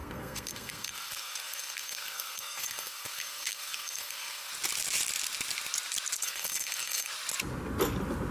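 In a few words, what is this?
metal parts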